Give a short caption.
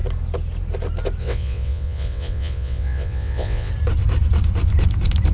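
Old foam rubber weather seal being scraped and picked off a camper storage-compartment door frame with a razor-blade scraper.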